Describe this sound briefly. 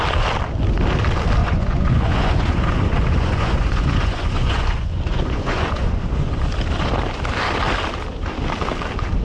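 Wind buffeting a GoPro Hero11's microphone as a skier goes downhill at about 25–30 km/h, with a deep rumble under the hiss of skis sliding and scraping over snow.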